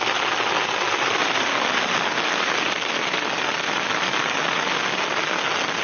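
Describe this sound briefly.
Steady rain falling, an even patter with no breaks.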